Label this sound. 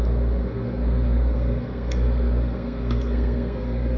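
computer mouse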